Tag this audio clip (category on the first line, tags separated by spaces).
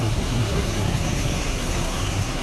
Sound effects > Vehicles
transportation vehicle